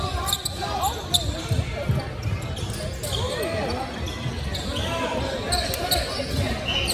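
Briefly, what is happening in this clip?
Basketball game in a gym: a ball bouncing on a hardwood court and sneakers squeaking briefly several times, under indistinct voices in a large echoing hall.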